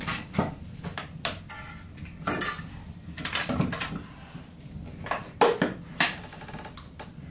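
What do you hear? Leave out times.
Scattered sharp clinks and knocks of an iron wok and metal cooking pots being handled over an open wood fire.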